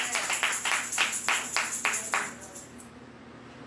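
Hands clapping in a steady rhythm, about five claps a second, stopping about two and a half seconds in.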